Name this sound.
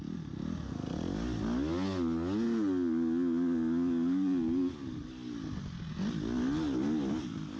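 motorcycle engine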